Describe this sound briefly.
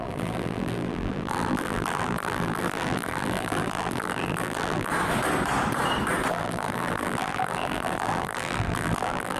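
Table tennis balls struck by rubber rackets and bouncing on the table in a fast, steady run of sharp clicks: a multi-ball drill in which the player hits the fed balls back with plain forehand and backhand meet strokes.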